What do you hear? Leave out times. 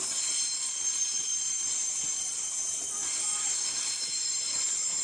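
Southeastern Class 395 high-speed electric multiple unit running slowly along a curved platform, with a rolling rumble and a steady high-pitched squeal from its wheels.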